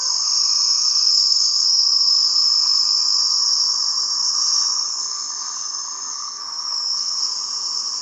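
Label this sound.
insects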